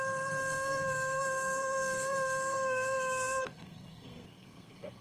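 Mosquito whining close to the microphone: a steady high hum that stops abruptly with a click about two-thirds of the way through, leaving near quiet.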